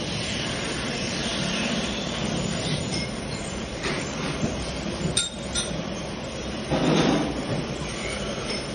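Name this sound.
drilling machine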